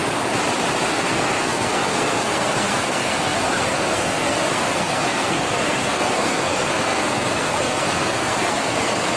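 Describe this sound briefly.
Muddy flash-flood water rushing down a riverbed: a steady, unbroken rush of turbulent water.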